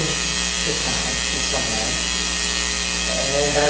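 Steady electrical mains hum on the meeting-room microphone feed, with a faint voice murmuring near the end.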